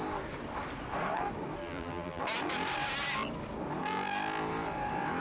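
Trophy truck engine running hard at racing speed, with road and wind noise. Its pitch drops early on, then climbs steadily from about three and a half seconds in as it accelerates. There is a brief loud burst about two and a half seconds in.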